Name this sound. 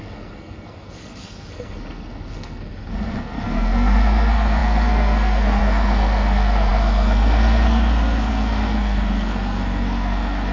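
truck engine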